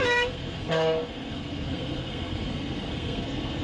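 Two short horn blasts from the bus about a second apart, the second lower-pitched. The bus's engine and road noise run steadily in the cabin throughout.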